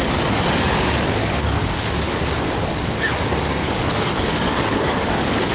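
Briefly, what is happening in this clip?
Ocean surf washing onto a sandy beach.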